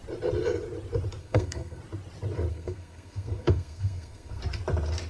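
A small C-clamp being handled and tightened onto a circuit board on a desk. There is rubbing and scraping of metal, several sharp clicks and knocks, the loudest about one and a half and three and a half seconds in, and a low handling rumble beneath.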